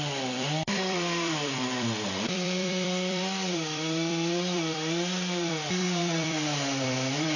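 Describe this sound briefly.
Large two-stroke chainsaw cutting through a thick willow limb, the engine held at high revs throughout.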